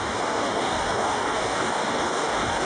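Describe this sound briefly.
River water rushing steadily, a churning, foam-flecked current.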